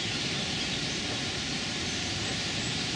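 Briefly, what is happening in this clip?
Steady rush of river rapids.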